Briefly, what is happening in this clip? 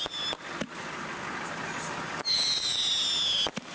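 Fireworks going off in quick succession.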